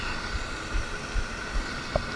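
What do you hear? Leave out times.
Spinning reel being cranked steadily to reel in a hooked fish, a continuous whir, over irregular low thumps of wind and handling on the body-worn microphone.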